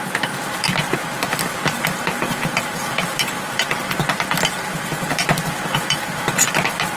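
Wooden spatula stirring crumbly flour as it roasts in butter in a stainless steel pot: faint, irregular scrapes and clicks of the spatula against the metal, the flour kept constantly moving so it does not burn.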